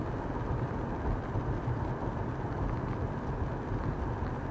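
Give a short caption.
A car driving along, with a steady rumble of engine and tyre noise.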